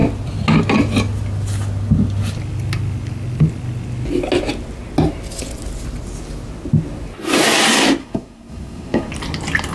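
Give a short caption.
Bench work on a rusty pressed-steel toy truck: small clicks and taps of metal and plastic handling.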